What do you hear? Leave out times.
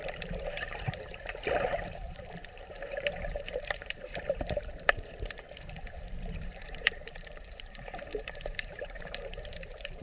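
Underwater sound picked up by a submerged camera: water sloshing and gurgling around it.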